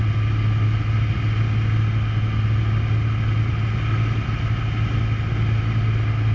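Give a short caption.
Tecnam P92 light aircraft's engine and propeller heard inside the cockpit, running steadily on the approach.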